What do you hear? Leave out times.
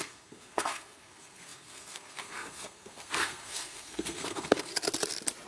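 Cat gnawing on the edge of a cardboard box, heard close up.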